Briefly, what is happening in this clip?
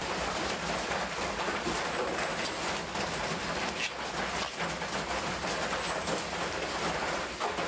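Rain drumming steadily on a corrugated metal roof, a dense even patter.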